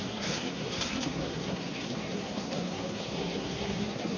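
Heavy rain falling on pavement and lawn, a steady hiss, with two brief louder swells about half a second and a second in.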